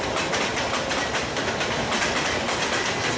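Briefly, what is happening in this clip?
Freight cars rolling past close by: a steady rumble with the clatter and clicking of steel wheels over rail joints.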